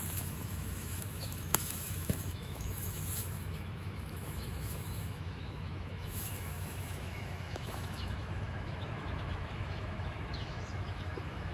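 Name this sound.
birds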